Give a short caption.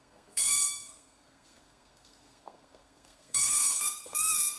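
A dog's squeaky toy squeaking as a small dog chews it.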